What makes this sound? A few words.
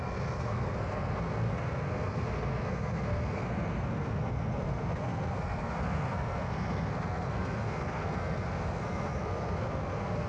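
jet engine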